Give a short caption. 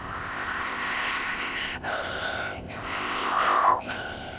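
A person blowing hard through the mouth onto wet acrylic paint.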